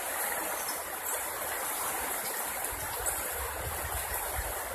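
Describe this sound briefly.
Fast-flowing river water rushing steadily past the bank.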